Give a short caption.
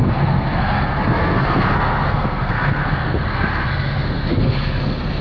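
Sterling L-Line dump truck's Caterpillar C7 inline-six turbo diesel engine running at a steady speed.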